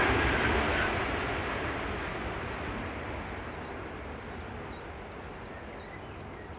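Boeing 737-800's CFM56-7B turbofan engines during the landing rollout: a loud rushing noise that fades steadily from about a second in.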